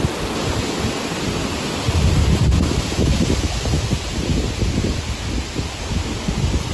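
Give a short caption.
Strong wind gusting through the backyard trees, leaves rustling, with gusts buffeting the microphone.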